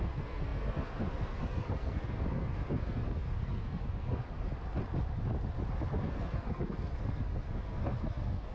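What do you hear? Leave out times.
Steady rush of wind on the microphone of a handlebar-view camera on a moving road bike.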